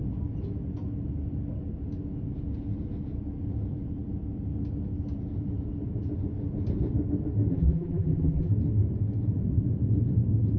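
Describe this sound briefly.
BLS RABe 515 double-deck electric multiple unit running, heard from the driver's cab.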